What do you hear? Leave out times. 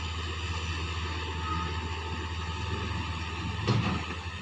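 Hitachi mini excavator's diesel engine running steadily as the machine travels on its tracks.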